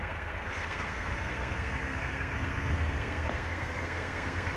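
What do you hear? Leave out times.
Motorcycle engines idling: a steady low rumble, with fainter engine notes that rise and fall now and then as other bikes sit running.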